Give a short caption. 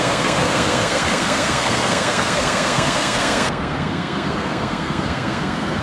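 Steady rushing of water in a small rocky stream, an even hiss with no distinct splashes.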